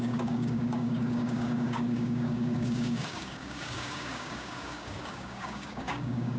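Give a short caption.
Electric washing machine's motor humming steadily as it runs its wash.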